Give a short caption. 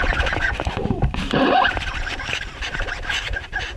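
Close handling noise: hands and clothing rubbing and scraping against the camera while a baitcasting reel is cranked.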